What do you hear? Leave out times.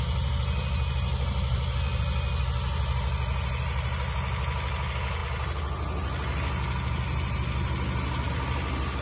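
Diesel engine of a 275 kVA generator set running steadily under load, with about 260 amps flowing on each of its three phases. It makes a constant deep drone with a thin high whine over it.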